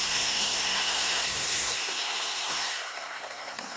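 Tradesman 10-inch miter saw with a carbide-tipped blade cutting through a steel bar, loud and harsh. About two to three seconds in the cut ends and the motor's whine falls as the blade spins down.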